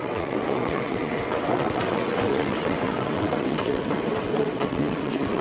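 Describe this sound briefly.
Enoshima Electric Railway (Enoden) cars passing close by, wheels clattering over the rail joints over a steady rumble.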